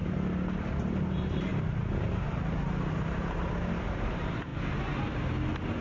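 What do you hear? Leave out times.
Busy city street traffic: the engines of cars, jeepneys and motorcycles running steadily, with passersby talking.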